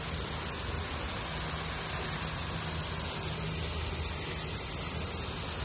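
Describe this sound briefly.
Tall single-jet pond fountain, its water falling back onto the pond surface in a steady, unbroken hiss of splashing water.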